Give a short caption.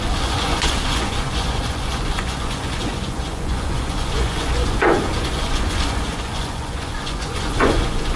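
Rain falling and dripping off a roof edge.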